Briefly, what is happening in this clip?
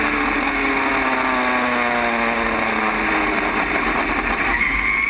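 Dirt late model race car's V8 engine heard from inside the cockpit, its pitch falling as the driver lifts off.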